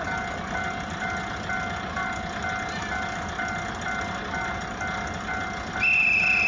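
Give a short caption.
Kiha 702 railcar idling at the platform with a steady drone and steady whining tones.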